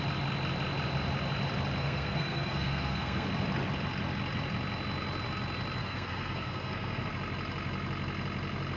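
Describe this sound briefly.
Pickup truck engine idling steadily.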